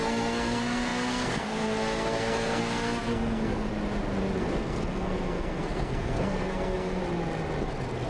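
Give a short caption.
Turbocharged 16-valve four-cylinder engine of a 500 hp Lancia Delta Integrale 16v driven hard on track: its pitch climbs again and again under full acceleration and drops as the driver shifts or lifts for the corners.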